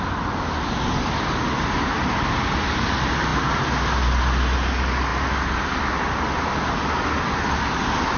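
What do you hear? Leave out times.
Road traffic: cars passing one after another, a steady tyre-and-engine noise that swells and fades as each goes by.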